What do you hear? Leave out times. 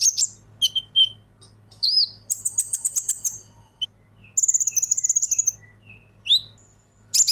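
Caged male kolibri ninja sunbird singing energetically.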